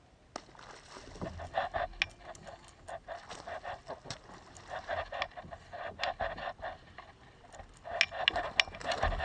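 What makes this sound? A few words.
fishing reel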